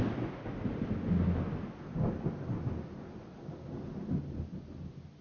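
Thunder: a loud clap at the start rolling into a long, low rumble that swells up a few more times and fades away toward the end.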